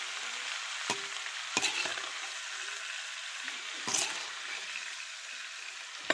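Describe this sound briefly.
Chopped amaranth greens sizzling in a frying pan while a metal spoon stirs them, clinking and scraping against the pan.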